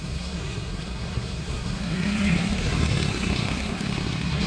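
An engine running steadily, growing louder about one and a half seconds in and easing off near the end.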